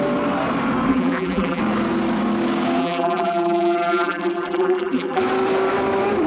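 GT3 race car engines at racing speed, led by a Mercedes-AMG GT3's V8, with several engine notes overlapping. The pitch climbs steadily and drops sharply near the end at an upshift.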